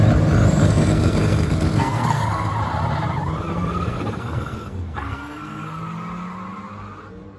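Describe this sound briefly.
Two cars launching side by side off a drag-strip start line: engines at high revs.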